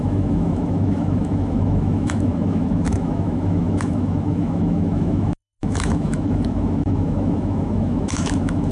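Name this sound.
remote button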